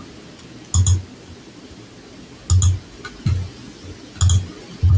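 Computer mouse buttons clicking faintly, several single clicks about a second apart, each with a soft knock.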